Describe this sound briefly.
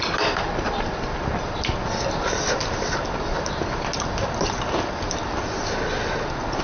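Close-up mouth sounds of a person eating rice noodles in coconut curry with fresh vegetables.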